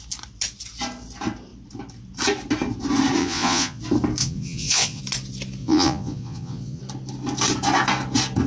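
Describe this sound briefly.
Short hand rubbing and scraping strokes on a sheet-metal lid as body filler is worked with a spreader and sanded by hand with sandpaper.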